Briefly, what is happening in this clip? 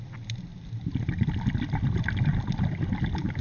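Underwater breathing of a scuba diver.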